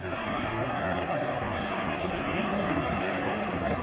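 Steady distant rumble of an approaching freight train hauled by a 3ES5K "Ermak" electric locomotive, still far off down the line.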